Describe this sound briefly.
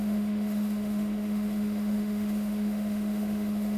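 Sheet-metal work on a Jeep Wrangler's steel patch panel over a steady low hum.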